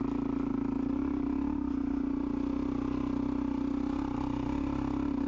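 Suzuki DRZ400E single-cylinder four-stroke dirt bike engine running at steady revs under load as it climbs a rocky trail.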